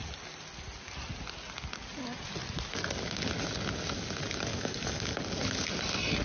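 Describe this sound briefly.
Charcoal grill fire crackling and popping under a steady hiss of food sizzling on the wire grate.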